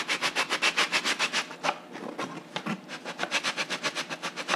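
Sanding block rubbed rapidly back and forth along the edge of a wooden hydroplane part, a quick rasping rhythm of several strokes a second. The strokes ease off about two seconds in and pick up again about a second later.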